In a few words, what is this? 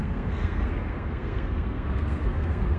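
outdoor ambience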